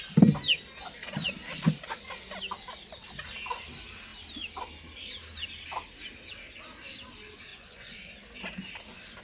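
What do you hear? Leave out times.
Chickens clucking and chirping, many short falling chirps one after another.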